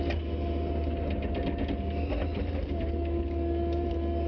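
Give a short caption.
Bobcat E50 mini excavator's diesel engine running steadily under load, with hydraulic whine tones that shift in pitch as the controls are worked.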